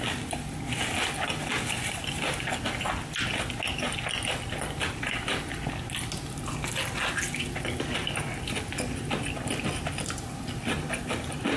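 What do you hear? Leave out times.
Close-miked eating: steady chewing and biting with wet mouth sounds and short crunches, a few sharper clicks standing out now and then.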